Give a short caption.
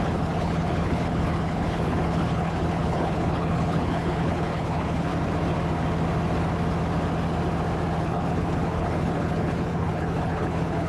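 Fire engine's motor running steadily at a fixed speed, driving its pump while the deck gun sprays water, with one strong steady hum.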